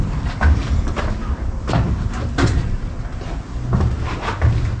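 Footsteps knocking on the wooden floor inside an old steel railroad car, a sharp knock about every two-thirds of a second over a low rumble.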